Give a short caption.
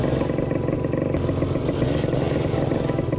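Dirt bike engine running steadily at high revs.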